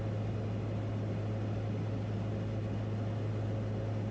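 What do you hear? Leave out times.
Engine and propeller of a high-wing light aircraft in cruise, heard inside the cabin: a loud, steady low drone that does not change.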